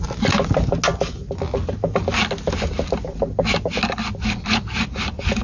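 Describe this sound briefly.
Plastic handling noises: clicks and scrapes of a wet-and-dry vacuum cleaner's pleated cartridge filter being handled against its plastic housing.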